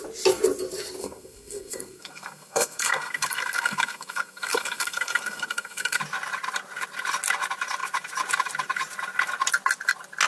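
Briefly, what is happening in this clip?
Steel mandolin strings being handled and fitted: loose metal string ends jangling and rubbing, with scattered sharp clicks and taps.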